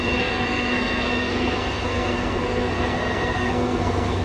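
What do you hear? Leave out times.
Long Canadian Pacific freight train rolling past, with a deep rumble and steady high-pitched wheel squeal.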